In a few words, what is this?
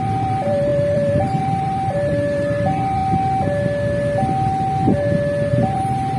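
crossing alarm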